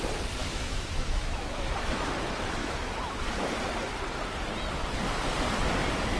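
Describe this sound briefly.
Gentle waves washing onto a sandy shore, swelling and easing.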